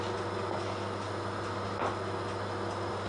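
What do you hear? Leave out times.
Oil in a frying pan sizzling faintly.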